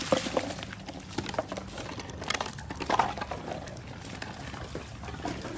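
Shallow water splashing and sloshing as an English bulldog runs through a flooded yard and shoves a foam bodyboard across wet pavement, in irregular splashes and scrapes. The splashing is loudest at the start and again about halfway through.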